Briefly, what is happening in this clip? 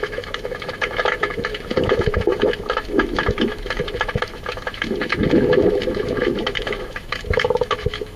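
Underwater sound heard through a camera's waterproof housing.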